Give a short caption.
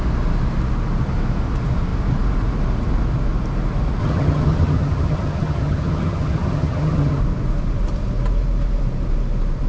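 Maruti Suzuki Swift Dzire driving: a steady low rumble of road and engine noise.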